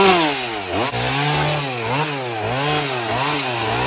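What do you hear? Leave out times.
Gas chainsaw carving into a log, its engine revving up and down over and over as the cuts are made.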